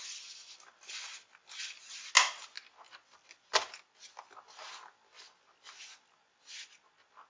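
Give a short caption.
Plastic laptop case being handled: a run of clicks, knocks and scraping as the laptop is turned over and the bottom cover is pressed into place along its edges.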